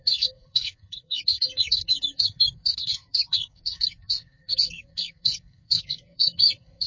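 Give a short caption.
Common myna nestlings begging.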